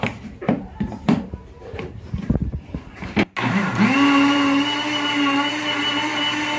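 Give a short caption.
A few knocks and clicks of the blender being handled.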